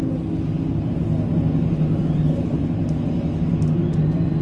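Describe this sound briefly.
City bus engine running as the bus drives along, heard from inside the passenger cabin: a steady drone whose pitch shifts a few times as it changes speed, with faint clicks and rattles.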